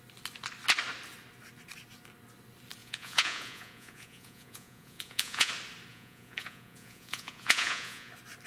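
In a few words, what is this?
page turning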